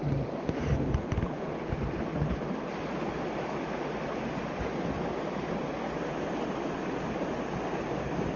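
A small mountain stream running over rocks and gravel: a steady, even rush of flowing water, with a few light knocks about half a second in.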